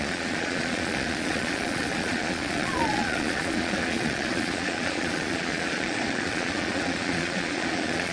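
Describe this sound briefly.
Steady rush of shallow water running over stone. A few short, faint chirps come and go over it, about three or four in all.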